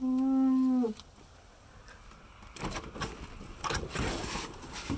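A brief hummed voice sound in the first second. From about three seconds in come scattered clicks and knocks as the retractable cargo cover of a Toyota Camry station wagon is unhooked and handled in the cargo area.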